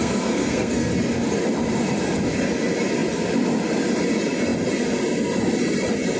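Freight train of steel gondola cars rolling past close by at steady speed: a continuous rumble and rattle of wheels on the rails.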